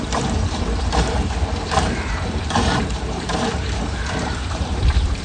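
Cow being milked by hand: streams of milk squirt into a steel bucket of frothy milk, a short hissing spurt with each squeeze, about two a second, over a steady low rumble.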